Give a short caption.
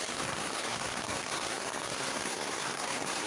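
Light rain falling steadily on wet concrete ground, an even hiss with no distinct drops or splashes standing out.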